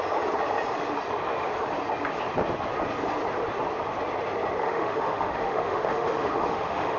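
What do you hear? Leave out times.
Passenger train of coaches passing close by at speed, a steady, loud rumble with the wheels clacking over the rail joints.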